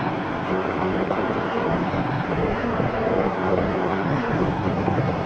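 Box fan running: a steady rush of air from the spinning blades with a low, even motor hum underneath.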